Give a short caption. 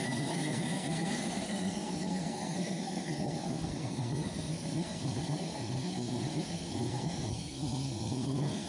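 Butane gas burner of a live-steam model locomotive burning in the firebox with a steady, rough rumble.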